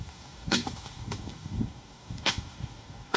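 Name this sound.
wood chopping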